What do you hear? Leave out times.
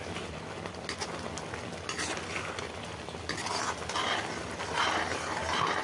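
Thick masala gravy bubbling and sizzling in an iron kadai.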